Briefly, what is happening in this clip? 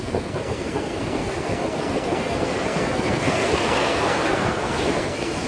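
North Sea surf on a rising tide.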